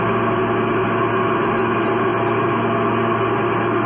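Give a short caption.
A steady, unchanging hum with a faint hiss over it.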